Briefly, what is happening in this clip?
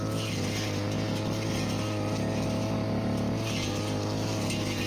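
Petrol brush cutter engine running steadily at high speed while cutting weeds.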